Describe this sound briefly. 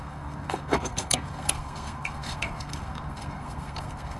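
Metallic clicks and scrapes of a circular multi-pin power connector being pushed onto its panel socket and its locking collar twisted.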